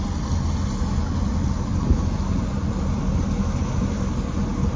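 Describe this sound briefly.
Camping van driving, its engine and road noise heard from inside the cab as a steady low rumble.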